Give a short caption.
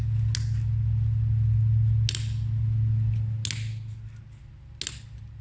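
Sharp clicks of a switch being flipped, about nine spread unevenly, as the headlamps are toggled between low and high beam, over a low hum that swells and fades.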